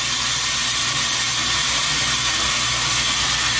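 A water tap running steadily into a sink, an even hiss.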